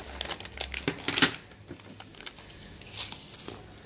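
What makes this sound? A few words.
plastic bag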